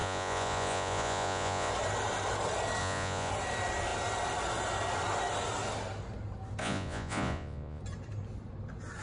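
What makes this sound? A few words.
hair dryer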